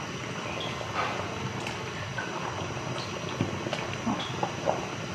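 Pork hock and vegetable soup bubbling steadily in a stainless steel pot, still boiling on the stove's leftover heat after the burner has been switched off, with a few light clicks of a ladle in the pot.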